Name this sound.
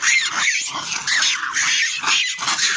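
monkey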